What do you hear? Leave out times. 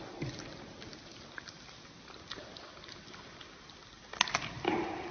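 Lion cub chewing and licking raw meat from a hand: soft wet smacks and clicks.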